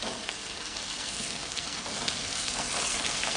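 Thick burger patties frying, a steady sizzle with faint crackles that grows slightly louder in the second half.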